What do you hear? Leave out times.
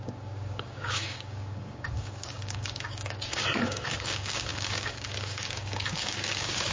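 Clear plastic bag from a model kit crinkling as it is handled with a sprue inside.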